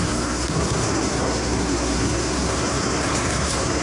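A tractor engine running steadily to drive a crop sprayer's pump feeding a hose, with a steady hiss over it.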